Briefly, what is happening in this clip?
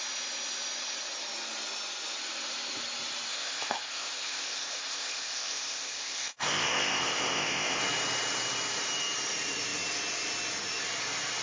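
Benchtop table saw running with a steady motor whine as pine boards are crosscut on a sled, heard in two stretches split by a sudden cut.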